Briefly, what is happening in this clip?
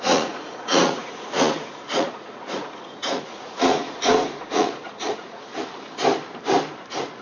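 Narrow gauge steam locomotive working, its exhaust chuffing in regular beats over a steady hiss of steam.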